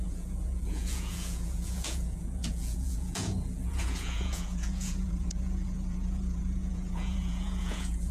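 Steady low rumble and hum of a Long Island Rail Road M7 electric railcar, heard from inside its restroom. About three and a half seconds in there is one sharp clack as the plastic toilet lid is raised, with a few lighter ticks around it.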